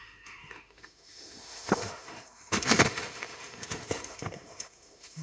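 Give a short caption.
A rooster crowing faintly in the background.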